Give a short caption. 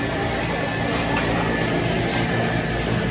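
Steady low mechanical hum with a thin, steady high tone above it, the drone of machinery running without change.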